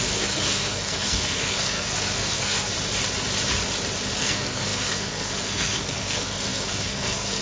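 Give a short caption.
Vegetables and shredded chicken sizzling in a hot pan, a steady frying hiss. A few faint knocks of the spoon come through as it is stirred.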